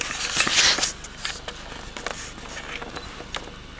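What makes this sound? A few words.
rustling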